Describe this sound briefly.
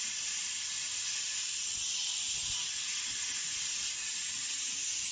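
Beer bottle filling and capping machine running: a steady, loud hiss with a faint low hum of motors beneath.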